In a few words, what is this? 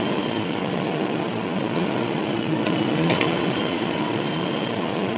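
diesel engine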